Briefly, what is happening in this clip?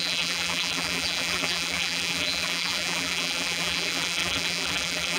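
Weaver birds chirping from a nesting colony.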